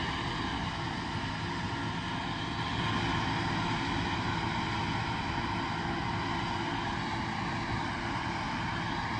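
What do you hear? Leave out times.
Claas Lexion 530 combine harvester running under load while cutting wheat: a steady machine drone with a constant whine on top, fading a little as it moves away.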